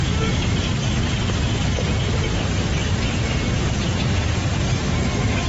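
Outdoor field ambience: a steady low rumble with faint, scattered bird chirps.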